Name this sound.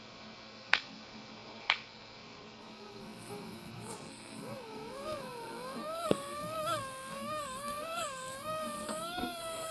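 stones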